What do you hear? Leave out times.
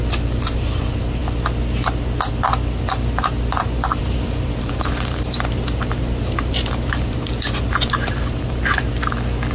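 Light, irregular tapping and clicking on a small glass shot glass with a handle, made with toothpick-tipped gloved fingers: many quick taps, sometimes in little clusters, over a faint steady hum.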